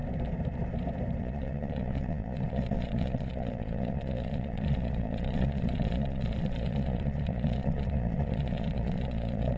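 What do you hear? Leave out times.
Weight-shift microlight trike's engine and pusher propeller running steadily while it taxis on the ground, the pitch holding even throughout.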